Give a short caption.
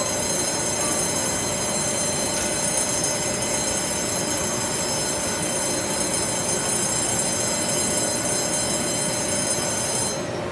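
Taiwan Railways E300-series electric locomotive standing still at a platform, its equipment running with a steady hum and a steady high-pitched whine.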